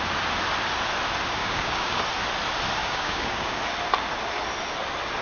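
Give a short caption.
Steady rain falling in a thunderstorm, an even hiss.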